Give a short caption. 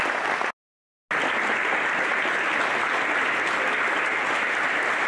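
Audience applauding steadily.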